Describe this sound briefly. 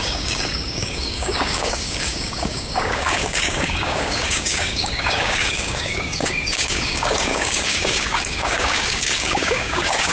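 Footsteps wading through shallow flood water in rubber boots, with irregular splashing and sloshing that grows louder as the wader comes closer.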